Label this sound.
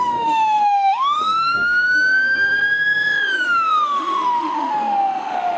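siren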